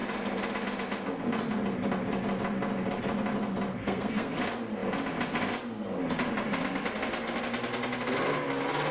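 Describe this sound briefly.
Yamaha Banshee's twin-cylinder two-stroke engine being kick-started: a few faint clicks of kicking.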